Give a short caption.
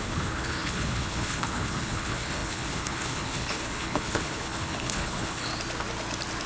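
Light rain: scattered drops ticking over a steady low background of wind and rain.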